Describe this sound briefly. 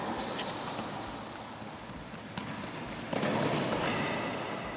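Tennis rally: the ball is struck back and forth by the rackets.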